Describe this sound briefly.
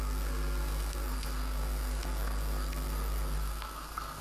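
Steady electrical mains hum and buzz, picked up by the recording microphone.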